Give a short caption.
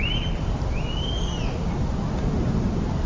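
Wind rumbling on the microphone.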